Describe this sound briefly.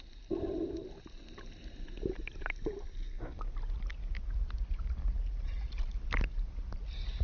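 Water sloshing and gurgling against an underwater camera as it dips under and bobs at the surface.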